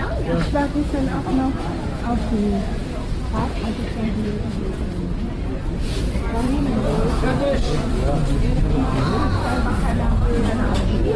langenfeld, marktplatz, wochenmarkt
morgens auf dem wochenmarkt gang unter vordächern von verkaufsständen
soundmap nrw - sound in public spaces - in & outdoor nearfield recordings